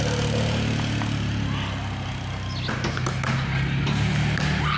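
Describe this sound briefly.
Small four-wheeler (ATV) engine running steadily at a distance.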